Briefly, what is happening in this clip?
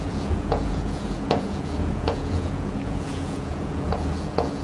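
Chalk writing on a chalkboard: irregular short taps and scratches as letters are written, over a low steady hum.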